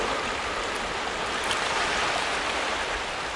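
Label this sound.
sea waves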